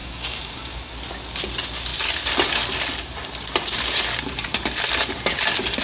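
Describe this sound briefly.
Aluminium foil crinkling and crackling as cooked potato slices are slid off a foil-lined tray into a pot, the slices pattering in over a light sizzle of frying onions.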